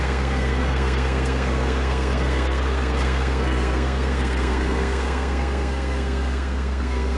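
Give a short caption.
Kubota L4701 compact tractor's four-cylinder diesel engine running steadily while the tractor pushes snow.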